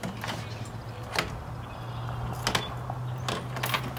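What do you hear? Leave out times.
Riding lawn mower creeping slowly forward.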